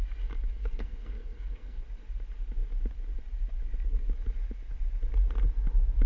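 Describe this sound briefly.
Wind buffeting the microphone of a camera carried by a skier moving downhill: a steady low rumble, with skis scraping and chattering over packed snow.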